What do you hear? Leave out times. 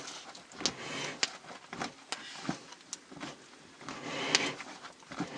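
Scraping and slicing of a large forest mushroom by hand: an uneven series of scratchy rasps and sharp clicks.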